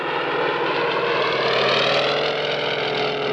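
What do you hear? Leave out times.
Light aircraft engine droning, heard from inside the cabin.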